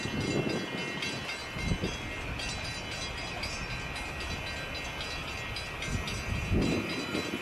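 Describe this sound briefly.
Passenger train rolling past: a steady low rumble with irregular knocks from the wheels, and thin high whining tones above it.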